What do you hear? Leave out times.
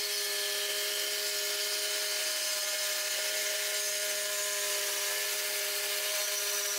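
Corded DeWalt jigsaw running and sawing through a wooden board: a steady motor whine over the rasp of the blade.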